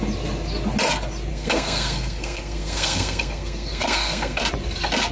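About six sharp metallic knocks and clicks of tools and engine parts being handled during an engine rebuild, the loudest about a second in. Under them runs a steady low background rumble.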